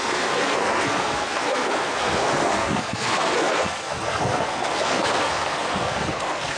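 Small waves washing onto a sandy beach, mixed with wind on the microphone, with a louder wash of surf about three and a half seconds in.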